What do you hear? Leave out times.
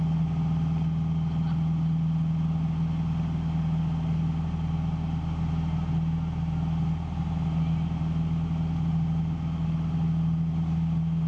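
Van's RV-8 light aircraft's piston engine and propeller droning steadily in flight, heard from inside the cockpit, with a strong low hum that holds one pitch and level throughout.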